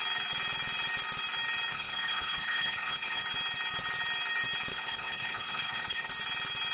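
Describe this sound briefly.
Electric fire alarm bell ringing loudly and continuously, its clapper striking the gong rapidly, set off by a small alarm clock reaching its alarm time through a circuit board.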